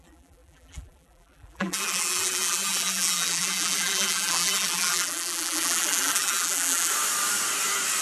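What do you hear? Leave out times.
A few scattered metal knocks and taps.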